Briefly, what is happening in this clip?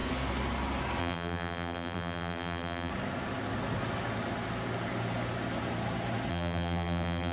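Street traffic dominated by diesel engines of Routemaster double-decker buses and other vehicles running and pulling away.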